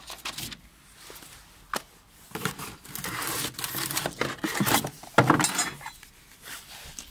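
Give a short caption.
Rustling and crinkling of paper and cardboard packaging in irregular bursts, with scattered clicks and knocks as the parts of a new angle grinder are handled.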